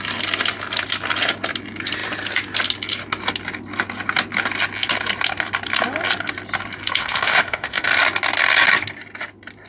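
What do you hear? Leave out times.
Crinkly toy packaging being torn open and handled.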